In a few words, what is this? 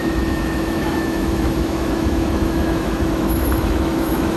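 jet engine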